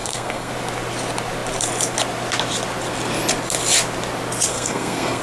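Hobby knife blade cutting the seal on a small white paperboard box: a scattered series of short, sharp scratching clicks and snips, with a couple of faint squeaks.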